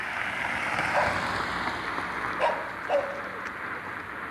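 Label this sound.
dog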